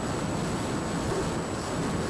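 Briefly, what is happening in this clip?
Radio-controlled model airplane in flight, heard from its onboard camera: loud, steady wind and airflow rushing over the microphone.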